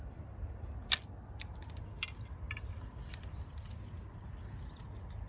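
A handful of sharp clicks and taps from handling a spinning rod and reel, the loudest about a second in, over a steady low outdoor rumble.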